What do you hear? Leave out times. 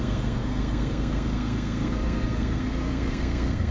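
Motorcycle engine running steadily while riding a rough dirt track, heard from the rider's own Zongshen Cyclone RX1.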